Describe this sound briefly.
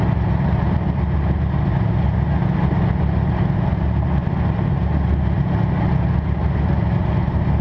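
Demolition derby car's engine idling steadily through open exhaust headers that stick straight up through the hood.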